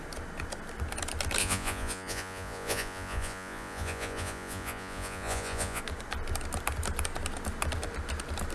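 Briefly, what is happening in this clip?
Continuous fast typing on a Keychron K3 low-profile mechanical keyboard with hand-lubed brown tactile switches: a quiet patter of keystrokes, each with a low bump picked up through the desk.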